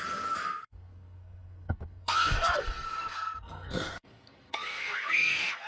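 Children screaming in fright: several loud, high screams one after another, each breaking off abruptly.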